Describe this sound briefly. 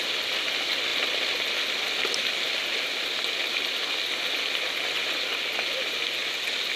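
Mountain bike tyres rolling over a gravel dirt road amid a pack of riders: a steady gritty hiss with scattered small ticks.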